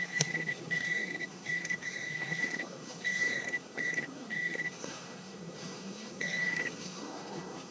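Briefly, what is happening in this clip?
Metal detector giving a steady high beep in a dozen or so on-off bursts of differing length: the detector sounding off on a buried target, here a coin.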